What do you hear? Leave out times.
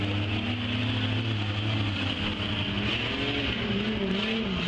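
Several stockcar engines racing on a dirt oval, revving up and down through the corner, their overlapping pitches rising and falling continuously.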